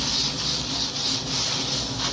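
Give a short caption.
Vegetables sizzling in a hot pan.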